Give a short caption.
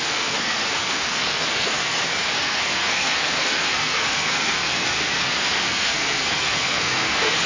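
Heavy rain falling steadily, an even dense hiss with no breaks.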